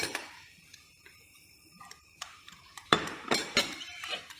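Metal spoon clinking and scraping against a small glass bowl and a stainless steel pressure cooker pot as minced garlic is tipped in: irregular sharp clinks, the loudest about three seconds in.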